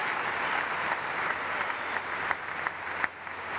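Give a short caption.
Crowd applauding steadily.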